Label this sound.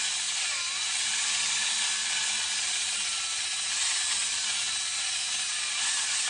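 wire wheel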